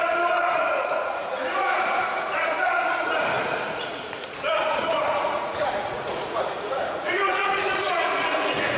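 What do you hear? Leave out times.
Futsal match sounds in a large, echoing sports hall: players shouting and calling to one another, with the thuds of the ball being kicked and bouncing on the hard court floor.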